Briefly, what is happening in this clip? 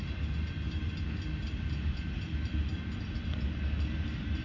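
Freight cars of a slow-moving manifest train rolling past: a steady low rumble of wheels on rail, with a faint, steady high whine above it.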